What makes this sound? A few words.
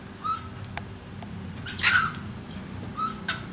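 cockatiel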